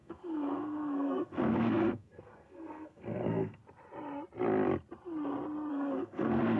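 Rhinoceros calls: short moaning calls with a clear pitch alternate with loud, harsh blasts. The same sequence of calls is heard twice.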